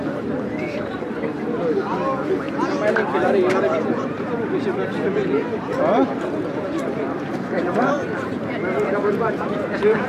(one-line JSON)
{"title": "Hamburg, Deutschland - Tourists drinking", "date": "2019-04-19 15:00:00", "description": "Binnenalster, Alsterpavillon. The Außenalster river is like a big lake. It’s extremely traveled by tourists. This is a short walk in the middle of a devastating mass tourism. Huge amounts of tourists drinking, people in the bars, regular calls from tourist boats.", "latitude": "53.55", "longitude": "9.99", "altitude": "4", "timezone": "Europe/Berlin"}